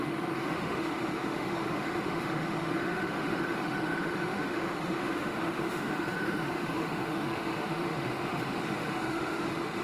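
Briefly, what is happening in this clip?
Steady cabin noise of a Boeing 747's General Electric turbofan engines and the airflow over the airframe, heard inside the passenger cabin during the approach to landing.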